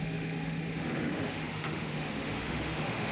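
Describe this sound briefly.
Large Fendt tractor engine running under load while pushing maize silage up a silage clamp.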